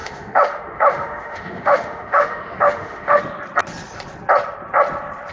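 A dog barking repeatedly and loudly, eight barks mostly in pairs about half a second apart. There is a single sharp click about three and a half seconds in.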